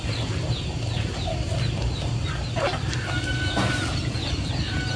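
Chickens clucking and chirping faintly: a run of short, falling high calls, with a couple of longer held whistling notes partway through, over a low steady hum.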